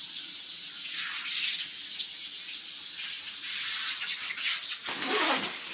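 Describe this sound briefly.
Steady rush of running water, as from a tap.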